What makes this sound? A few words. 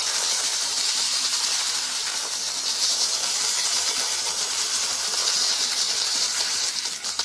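pouring candy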